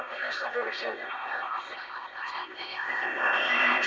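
Voices: speech with crowd chatter.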